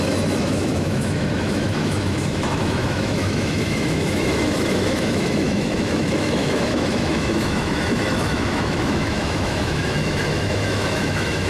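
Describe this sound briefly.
Eastbound Norfolk Southern intermodal freight train's cars rolling past steadily and loudly, with faint high steady tones on top.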